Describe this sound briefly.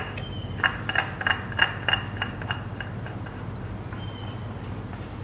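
A new spin-on oil filter being handled and threaded by hand onto the filter mount of a John Deere 332's Yanmar diesel engine.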